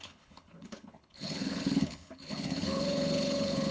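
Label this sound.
sewing machine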